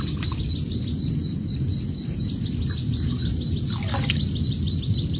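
Outdoor wetland ambience: a fast, even series of high chirps, about five a second, over a steady high whine and steady low background noise.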